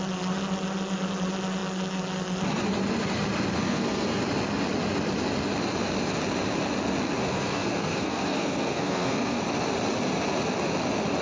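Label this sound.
rocket engine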